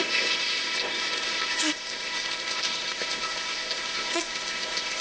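Steady hiss of wind and sea on a small drifting fishing boat, with two short, sharp clinks about two and a half seconds apart.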